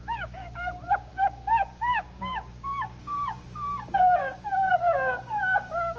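A woman laughing hard and without stopping, in quick high-pitched bursts of about three to four a second, with a few longer falling notes after about four seconds.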